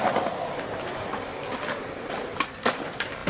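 Skateboard wheels rolling on concrete, with several sharp clacks of boards striking the ground in the second half.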